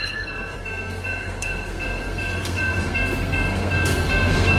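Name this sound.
train horn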